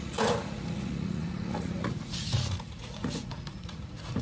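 Handling of a fuel pump dispenser: a sharp click about half a second in, then a rustle and a few soft clunks as the diesel nozzle is taken up and set into a plastic jerrycan, over a low steady hum.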